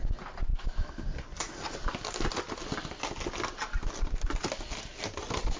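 Plastic cling wrap being pulled from its box and crinkled, with a dense run of crackling from about one and a half seconds in, among light knocks and taps of hands working on the counter.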